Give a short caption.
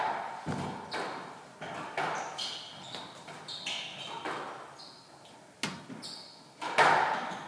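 A squash rally.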